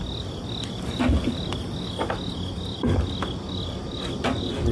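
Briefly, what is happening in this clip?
Crickets chirping steadily, starting after a brief silence, with several sharp cracks and knocks from a small fire of burning joss paper in a metal grill tray being stirred with a stick.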